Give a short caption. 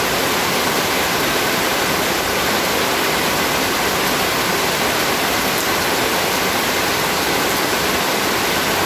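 Heavy rain pouring steadily, an even rushing hiss of drops falling on trees and waterlogged ground.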